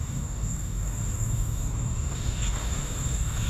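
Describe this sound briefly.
Insects trilling steadily in one high-pitched tone, over a low rumble.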